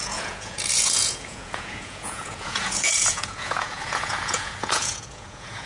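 Hard plastic toy pieces clicking and clattering as they are handled: a short scrape early on, then a few separate sharp knocks, the loudest about two and a half seconds in.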